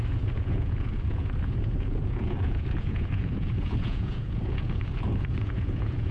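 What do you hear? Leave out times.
Wind buffeting the microphone of a GoPro on a moving mountain bike, with a steady low rumble and frequent small crackles and clicks from the tyres on the trail and the bike rattling.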